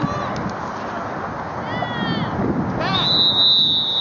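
Players and spectators shouting across the field, then a referee's whistle blown about three seconds in: one steady, high blast lasting about a second.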